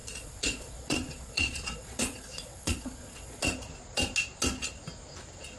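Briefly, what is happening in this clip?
About twenty hard knocks of a tool on something solid, each with a short ringing note.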